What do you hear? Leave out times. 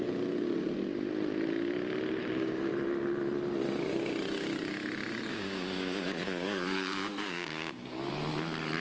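Go-kart engine driven hard, its pitch rising and falling repeatedly with the throttle.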